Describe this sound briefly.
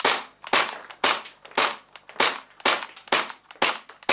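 Tanio Koba VP70 airsoft pistol firing over and over.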